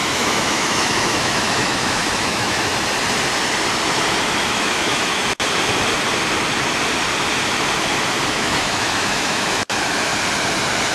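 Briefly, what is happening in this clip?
The steady rush of South Falls, a tall waterfall plunging in a single drop into its pool.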